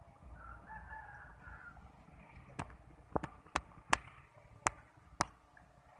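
A rooster crowing, faint, followed between about two and a half and five and a half seconds in by a quick run of sharp clicks, louder than the crowing.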